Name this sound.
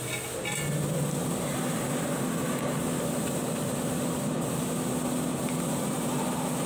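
hammer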